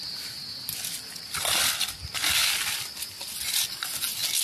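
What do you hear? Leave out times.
A steady high-pitched insect drone, with several short rustles of leaves and brush as someone moves through low undergrowth.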